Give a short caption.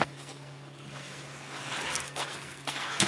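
Pickup truck engine running at low speed as the truck creeps over rough shoreline ground.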